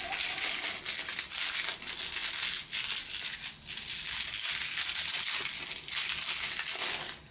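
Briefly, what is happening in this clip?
Clear plastic packaging bags crinkling and rustling in irregular bursts as hands open them and pull out the parts inside.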